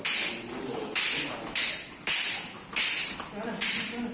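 Wooden practice swords clacking together in sparring: about six sharp strikes, roughly one every two-thirds of a second, each ringing briefly in the hall.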